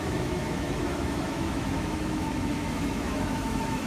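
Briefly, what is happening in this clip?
Singapore MRT train pulling into the platform, a steady rumble with a motor whine that falls in pitch as it slows, over a steady higher tone.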